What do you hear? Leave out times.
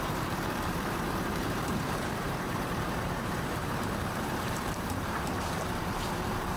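Lifted Ford Super Duty pickup truck's engine running steadily as the truck pulls out of a shop bay and drives off.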